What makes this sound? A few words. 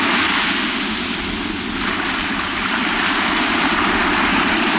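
ocean waves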